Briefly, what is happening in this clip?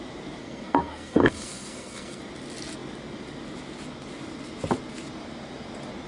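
Kitchen handling sounds: a frying pan, plates and utensils knocking and clinking.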